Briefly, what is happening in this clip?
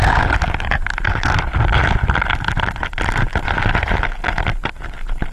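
Muffled underwater sound heard through a GoPro's waterproof housing in shallow water over pebbles.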